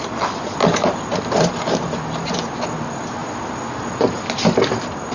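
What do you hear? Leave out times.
Cardboard packaging being handled: box lid and inserts lifted off and set down, with scattered knocks, taps and rustles.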